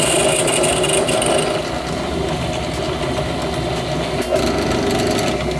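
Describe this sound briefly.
WEN 4208 benchtop drill press running steadily as the bit is fed into the steel base of a lower ball joint, widening a pilot hole.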